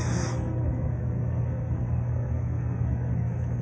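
A steady low rumbling hum with no speech, with a brief hiss at the very start.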